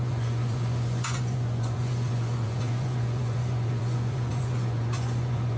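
A steady low hum from the hibachi restaurant's ventilation, with a sharp metallic clink of utensils about a second in.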